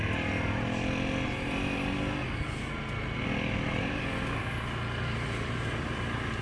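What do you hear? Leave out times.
Suzuki KingQuad 750 ATV's single-cylinder four-stroke engine running while riding.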